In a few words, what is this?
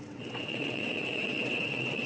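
lathe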